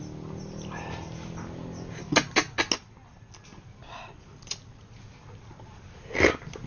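A metal spoon clicking and scraping against halved wild passion fruit as the pulp is scooped out and eaten, with a quick cluster of sharp clicks about two and a half seconds in and a few single clicks later on. Mouth sounds of eating the pulp come in between.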